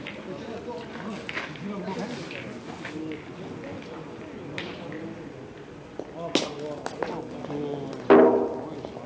Parc Jourdan, Aix-en-Provence, France - Jeu de Boules
Jeu de Boules. stereo mic, cassette recorder.